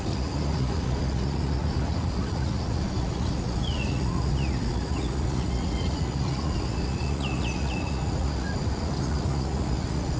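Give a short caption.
Outdoor ambience: a steady high insect drone with scattered short rising bird chirps throughout, over a steady low rumble.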